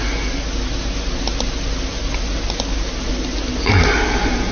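Computer mouse clicks: one click, then three quick double clicks a little over a second apart. A steady low hum runs under them, and a short low sound comes with the last pair.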